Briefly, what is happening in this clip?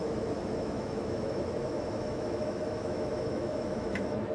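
Steady rushing roar of the gas-fired burners in a Dräger fire training simulator, heard from its control room.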